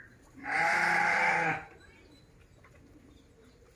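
A single loud, bleat-like call from a farm animal, lasting about a second, starting about half a second in.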